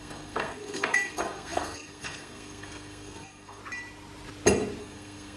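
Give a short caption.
Rusty steel rods, bolts and nuts dropped into a glass dish.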